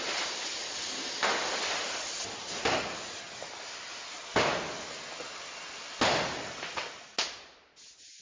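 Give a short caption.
Metal being cut apart on a renovation site, throwing sparks.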